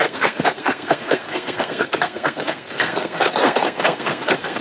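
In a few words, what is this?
plastic bag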